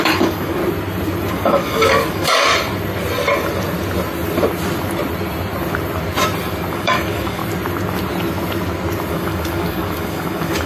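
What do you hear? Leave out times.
Metal kitchenware clinking and clattering.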